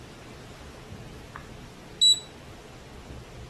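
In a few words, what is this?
camera beep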